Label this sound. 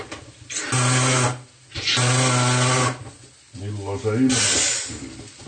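voice, kitchen tap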